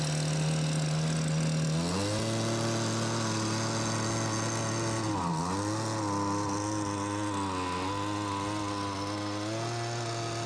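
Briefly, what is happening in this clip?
Small two-stroke Poulan Weed Eater string-trimmer engine driving a radio-controlled mini jet boat, buzzing at high revs.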